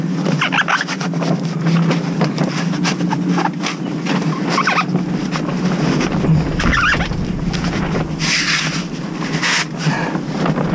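Woven plastic tarpaulin rustling and crinkling in short bursts as hands press foam pipe lagging onto a timber tent frame, over a steady low hum.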